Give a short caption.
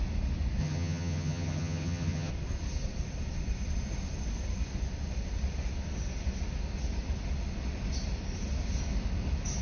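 Freight train of open-top box wagons rolling steadily past.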